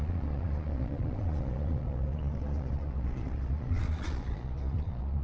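Low, steady rumble and hum of an approaching freight train's diesel locomotives, still far off, growing slightly stronger near the end. A brief higher-pitched rustle comes about three and a half seconds in.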